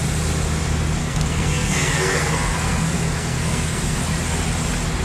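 Car engine and tyre noise heard from inside the cabin while driving at a steady speed: a steady low hum under an even road rush.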